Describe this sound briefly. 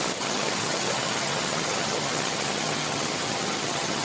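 Floodwater rushing through a street in a torrent, a steady, dense rush of water.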